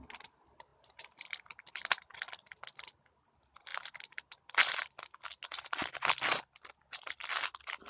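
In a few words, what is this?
foil wrapper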